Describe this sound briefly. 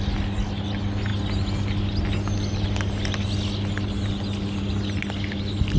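Cats crunching dry kibble close up: scattered small clicks.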